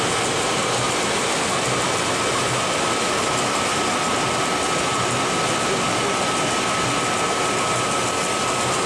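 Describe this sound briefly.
Steady machine noise of a small lab blown film line running: extruder drive and the blower feeding cooling air to the film die's air ring, a constant rushing sound with faint steady tones in it.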